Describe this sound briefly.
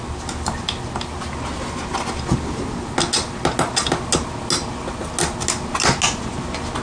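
Plastic base cover of a Dell Inspiron 15-5000 laptop being pried loose with a prying tool: sharp plastic clicks and snaps as its retaining clips give way and the tool works along the seam. The clicks are scattered, some coming in quick runs of several.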